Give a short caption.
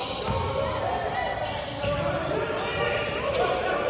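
Basketball being dribbled on a hardwood gym floor, with repeated bounces, under voices from players and spectators that echo in the large hall.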